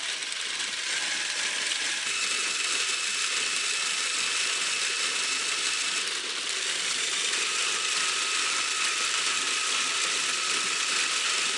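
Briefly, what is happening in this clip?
Lego Technic plastic mechanism running.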